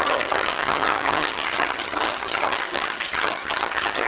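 Dense crowd noise with scattered clapping, washed in heavy reverb.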